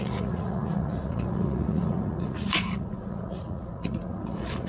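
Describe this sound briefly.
Kitchen knife slicing a courgette on a wooden chopping board.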